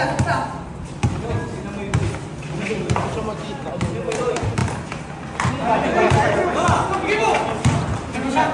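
A basketball bouncing on a concrete court during a game, in irregular dribbles and bounces, with players' voices calling out around it.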